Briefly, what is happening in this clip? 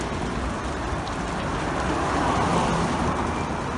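Large fire burning through a golf-cart shed and nearby trees: a steady rushing noise.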